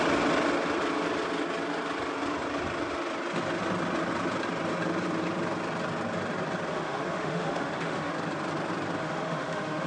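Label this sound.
potato peeler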